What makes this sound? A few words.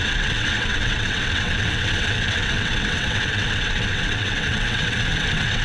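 wind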